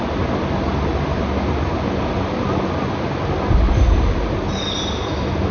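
Steady rushing background noise of a large gym hall, with a low thump about three and a half seconds in and a brief high squeak just after.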